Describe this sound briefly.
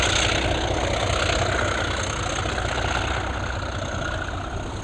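Colas Railfreight Class 37 diesel locomotive, with an English Electric 12CSVT V12 engine, working under power as a test train approaches, passes close by and draws away.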